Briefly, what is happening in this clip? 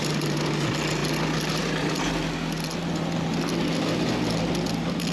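Pedal-assist electric moped-style e-bike climbing a steep hill: a steady low electric-motor hum under load, with wind and road rattle crackling on the microphone.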